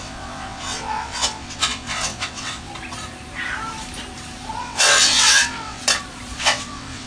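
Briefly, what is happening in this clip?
A utensil stirring and knocking in a cooking pot: scattered clinks and scrapes.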